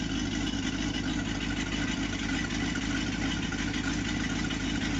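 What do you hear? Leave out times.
Boat's V8 sterndrive engine idling steadily on the trailer, its exhaust coming out of twin through-transom pipes with cooling water.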